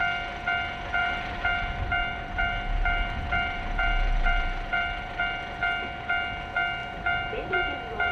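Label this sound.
crossing bell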